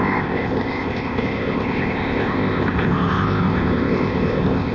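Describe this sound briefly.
A pack of NSU Quickly mopeds' small two-stroke engines running together as the riders pull away, a steady dense buzz.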